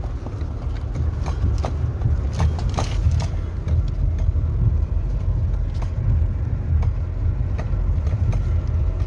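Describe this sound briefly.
Force Gurkha SUV driving slowly over a rough, rocky gravel road, heard from inside the cabin: a steady low engine and tyre rumble with scattered knocks and rattles as the vehicle jolts over the stones.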